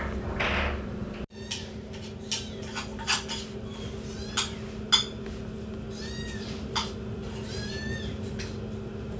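Very young tabby kitten crying with a few short, high, arching meows, mostly in the second half. Several sharp clicks come between the cries, over a steady low hum.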